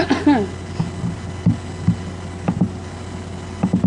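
A short sound falling in pitch at the start, then a few scattered soft thumps and knocks over a steady low hum, like someone moving about and handling things in a small room.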